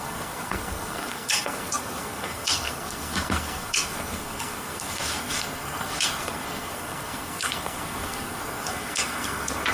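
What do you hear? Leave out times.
A person eating ramen noodles close to the microphone: chewing and slurping.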